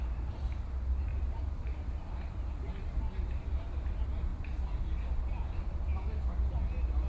Sitting in the Park, Birds singing, Traffic Sound, A group of people chatting and rest